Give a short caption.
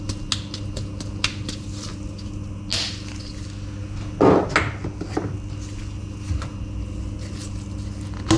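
Kitchen handling sounds as chicken is seasoned in a stainless steel mixing bowl: occasional sharp clinks and knocks.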